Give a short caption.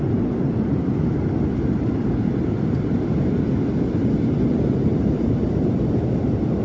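Steady low rush of surf breaking on a sandy beach.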